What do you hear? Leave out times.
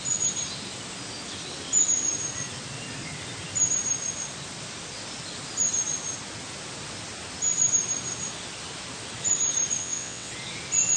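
A bird calling with short, thin, very high-pitched notes, each dropping slightly in pitch, over quiet natural background.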